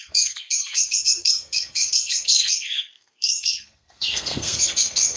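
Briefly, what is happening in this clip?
Aviary flock of budgerigars chattering and warbling almost without pause, with wingbeats as birds fly about between the feeders and nest boxes.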